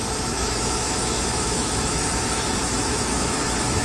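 Steady background hiss with no distinct sounds in it: room tone or ambient noise.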